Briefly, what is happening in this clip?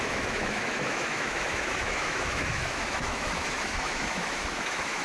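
Small waterfall splashing down over rocks into a stream, a steady rush of falling water. A few brief low rumbles come through.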